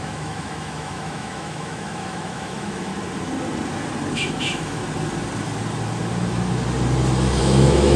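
Road traffic passing close by: the engine of a motorcycle tricycle runs past, and a heavy truck's engine comes on louder toward the end. Two short high chirps sound about halfway through.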